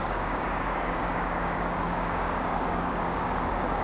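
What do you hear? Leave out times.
Steady, distant engine rumble of a G class diesel-electric locomotive running light engine as it slowly approaches.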